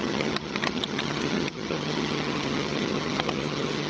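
Lahar flood from Mount Semeru rushing steadily through a rocky river gorge: a torrent of muddy water carrying sand and large rocks.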